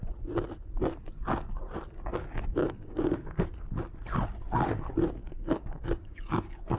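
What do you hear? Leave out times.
Crushed ice coated in matcha and milk powder being bitten and chewed close to a lavalier microphone.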